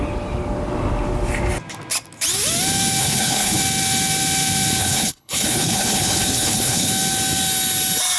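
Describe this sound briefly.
Cordless drill running at a steady high speed, boring pilot holes into a white lamp globe.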